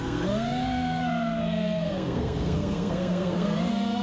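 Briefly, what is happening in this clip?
FPV quadcopter's brushless motors whining.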